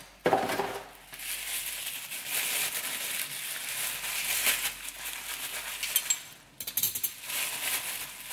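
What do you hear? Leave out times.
Paper and packaging rustling and crinkling as new cutlery is unwiped and handled, with short clinks of the cutlery and metal straws against each other.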